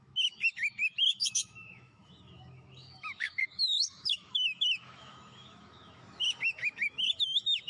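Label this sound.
magpie-robin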